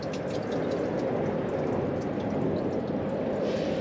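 Grey water draining from a motorhome's waste-water tank, a steady rush of water pouring out into the drain.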